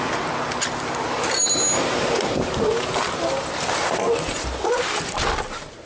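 Handling noise and footsteps on a body-worn camera, then a patrol SUV's door opened and shut with a heavy thump about five seconds in, after which the sound is muffled inside the cab.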